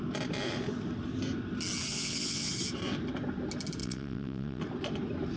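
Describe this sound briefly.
Fishing reel drag clicking in quick runs as a hooked white sturgeon takes line.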